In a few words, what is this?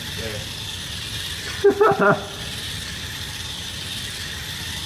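robot motor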